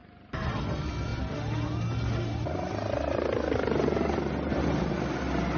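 Helicopter going down: loud engine and rotor noise starts abruptly under half a second in, with a whine that falls in pitch around the middle.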